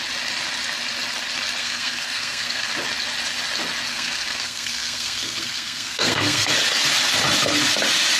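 Garlic, onion and tomato sizzling in oil in a wok while a metal spoon stirs them. About two-thirds of the way through the sizzle suddenly gets louder, and the spoon scrapes and knocks against the pan in quick strokes.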